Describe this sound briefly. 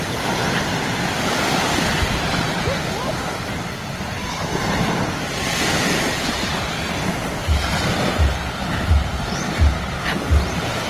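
Small sea waves breaking and washing up a sandy shore.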